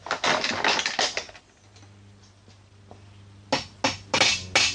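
Metal parts clattering on a metal workbench for about a second. After a pause, a run of sharp mallet taps, about three a second, on a steel lathe compound part, each with a brief metallic ring.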